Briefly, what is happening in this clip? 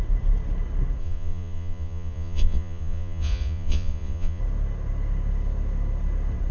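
Low, steady rumble of a Suzuki 4x4 driving slowly over a rough, wet stony track, heard from inside the cab.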